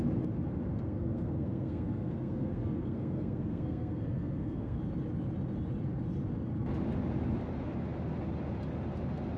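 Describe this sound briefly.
Cabin noise of a Boeing 737-800 in flight: a steady low rumble and roar of its CFM56-7B turbofans and the airflow over the fuselage, heard from a seat by the window.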